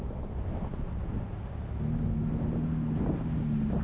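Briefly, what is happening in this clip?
Ford Bronco driving, with tyre and engine rumble and wind buffeting the microphone.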